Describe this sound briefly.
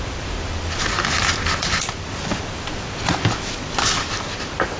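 Soft rustling of paper sticker sheets and a few light clicks and taps as stickers are peeled off and pressed onto a planner page.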